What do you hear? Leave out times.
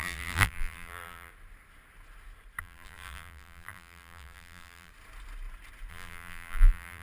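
Mountain bike running fast down a rough dirt forest trail, heard from a camera on the rider: wind rush on the microphone with the rattle and small knocks of the bike over the ground.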